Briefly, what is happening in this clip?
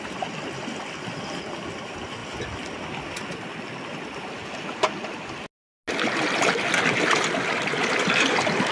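River water flowing and babbling steadily.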